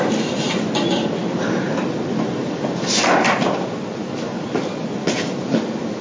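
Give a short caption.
Skateboard and footsteps on a concrete slab: scattered light knocks.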